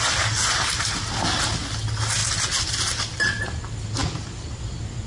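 Footsteps crunching through dry fallen maple leaves, a run of crackling rustles that thins out after about three and a half seconds.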